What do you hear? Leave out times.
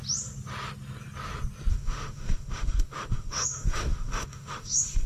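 A person blowing short puffs of breath on a hot roasted banana and biting into it.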